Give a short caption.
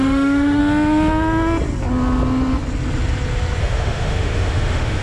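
Kawasaki S3/KH400 air-cooled two-stroke triple through a Zenshin 3-into-1 exhaust, ridden on the road: the engine note climbs as the bike accelerates and drops suddenly at each gear change, several times over, with steadier cruising between.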